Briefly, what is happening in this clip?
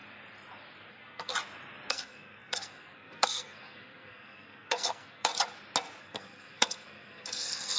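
Metal spatula scraping and clinking against a metal wok as a stir-fry of pork skin is tossed and stirred: irregular sharp taps and short scrapes.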